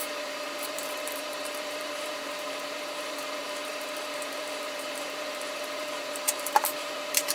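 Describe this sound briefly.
Scattered clicks, taps and small rattles of the Tamiya Comical Grasshopper kit's plastic rear arms, screws and screwdriver being handled as the arms are screwed onto the plastic gearbox, over a steady faint electrical hum.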